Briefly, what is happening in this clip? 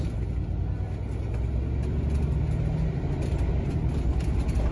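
Scania K280CB Fencer bus's Scania DC07 diesel engine, a Cummins 6.7-litre six with a Scania turbocharger, pulling away hard at high revs through its ZF Ecolife automatic gearbox. It is heard from inside the passenger cabin.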